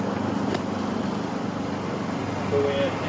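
A golf wedge strikes the sand on a greenside bunker shot: one sharp, short impact about half a second in, over a steady outdoor background hum.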